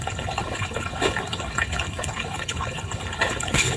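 A single sharp shot from an air rifle firing a 13.43-grain slug, about three and three-quarter seconds in, over faint steady background noise.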